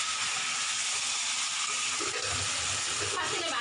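Chicken pieces frying in oil and marinade in a metal pan, sizzling steadily, with a metal spatula stirring and turning them, knocking low in the second half.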